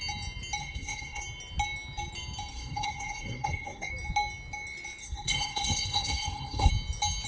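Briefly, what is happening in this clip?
Cowbells on grazing cows' collars, several bells of different pitches clanking irregularly and ringing on together as the cows move their heads.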